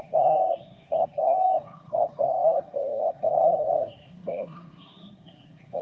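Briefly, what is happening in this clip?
Spotted doves cooing.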